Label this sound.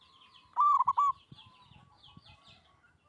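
zebra dove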